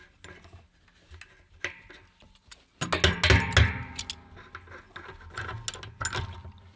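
Metal tools clicking against a brass fitting as the nut at the bottom of an expansion vessel is worked loose, with a loud burst of rapid metallic clicking and clattering about three seconds in, then lighter clicks.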